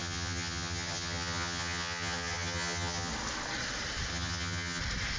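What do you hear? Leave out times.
Heavy rain falling steadily on grass, pavement and road, a continuous hiss.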